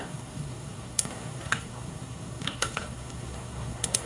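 About five faint, sharp clicks from working at a computer, scattered over quiet room tone.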